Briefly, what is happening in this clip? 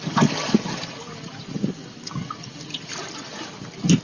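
Kayak paddle blades dipping and splashing in calm water in uneven strokes.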